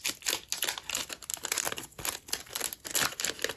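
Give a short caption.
Foil trading-card pack wrapper being torn open and peeled apart by hand.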